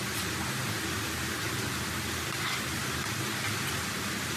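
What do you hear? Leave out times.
Potato sticks deep-frying in hot oil in a metal wok, a steady sizzle, with a few sharp clicks as metal tongs stir them.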